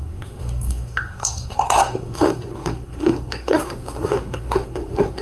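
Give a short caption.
Close-miked chewing of a chunk of Sandbar Super Grit clay.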